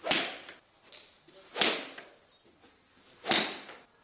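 Golf driver swung hard three times, each swing a sharp whoosh through the air about a second and a half apart.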